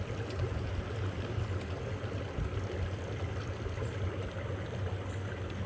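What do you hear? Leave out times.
Steady water noise, shifting abruptly in level and character a few times.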